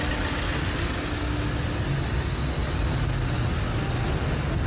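Steady low rumble of an open golf cart driving along city streets, with traffic noise around it.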